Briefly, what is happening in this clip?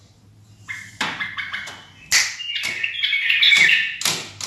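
A caged bulbul singing short, rapid warbled phrases again and again, with sharp clicks in between.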